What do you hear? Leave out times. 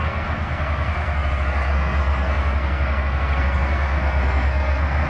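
Heavy diesel engine of earth-moving machinery running steadily with a deep, even throb.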